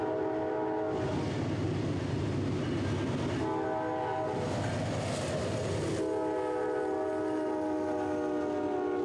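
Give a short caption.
GE D9-40CW diesel locomotive sounding its multi-note air horn as it approaches, in the grade-crossing pattern of two long blasts, one short and one long.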